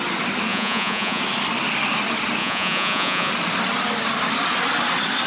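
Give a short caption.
A field of midget race cars' four-cylinder engines racing around an indoor dirt oval. The engine notes rise and fall as cars pass and take the corners, blending into a steady, echoing din in the arena hall.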